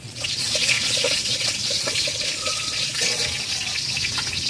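Black mustard seeds tipped into hot mustard oil in a steel kadai with a dried red chilli. About half a second in, a loud sizzle starts, full of the crackle of the seeds popping and spattering.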